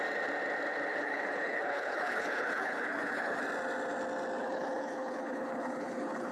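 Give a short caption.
Gauge 1 model train running on the layout.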